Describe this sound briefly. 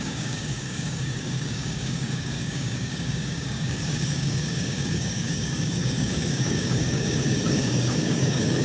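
Steady loud hiss of steam from a standing 7¼-inch gauge miniature steam locomotive.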